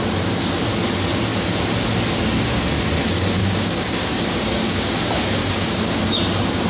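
Steady rushing roar of a working sangak bread oven, a brick oven fired by gas, with a low hum underneath.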